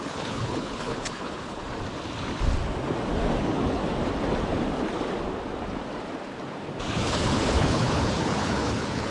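Small ocean waves washing and breaking over shoreline rocks, with wind buffeting the microphone. The surf swells louder twice, about two and a half seconds in and again near the end.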